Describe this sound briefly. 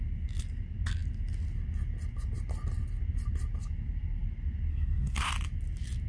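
A small metal tin of lead air-rifle pellets being handled and prised open: light clicks and scrapes.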